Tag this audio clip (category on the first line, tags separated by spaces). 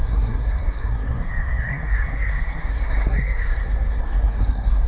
Soundscapes > Nature
alice-holt-forest meadow nature field-recording phenological-recording soundscape natural-soundscape raspberry-pi